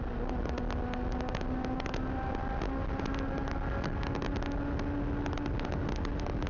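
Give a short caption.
Honda CB400 Super Four's inline-four engine running at highway cruising speed, its note slowly climbing in pitch, under heavy wind rush buffeting the handlebar-mounted microphone.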